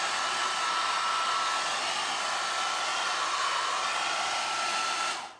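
Handheld hair dryer blowing steadily with a faint whine, then switched off about five and a half seconds in, its noise dying away within half a second.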